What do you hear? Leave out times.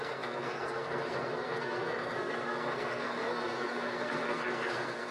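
Milling machine spindle running a step drill through a thin aluminium rib to open up its lightening holes.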